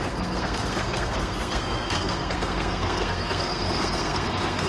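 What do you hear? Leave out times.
GO Transit diesel locomotive GO 635 hauling bilevel coaches past, its engine running with a steady low drone over the rumble of the train. A thin, high steel-wheel squeal runs throughout.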